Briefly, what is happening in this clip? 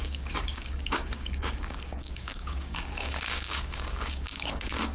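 Close-up eating of a crisp, custard-filled crocanche (craquelin-topped cream puff): bites and open chewing with many small crackling crunches of the crusty shell, over a low steady hum.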